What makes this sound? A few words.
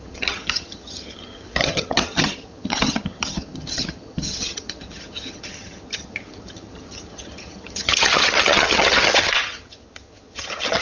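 shaker bottle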